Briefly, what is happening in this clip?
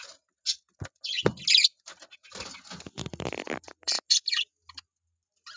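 Budgerigars chirping and chattering in short, scattered calls.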